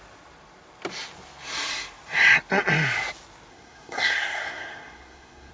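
A person's breath sounds close to the microphone: a few short, noisy sniffs and exhales, one a sigh whose pitch drops, bunched between about a half and four and a half seconds in.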